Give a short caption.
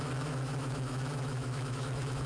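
Quadcopter drone's motors and propellers buzzing loudly and steadily on its own microphone, a constant low hum with a slight wavering in pitch.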